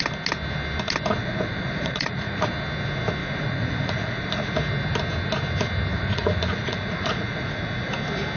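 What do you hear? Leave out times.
Computer mouse clicking.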